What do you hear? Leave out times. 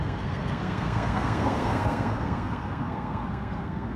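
Road traffic noise.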